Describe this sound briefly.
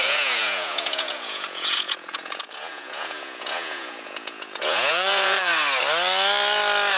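Large two-stroke Husqvarna chainsaw cutting through a big poplar trunk.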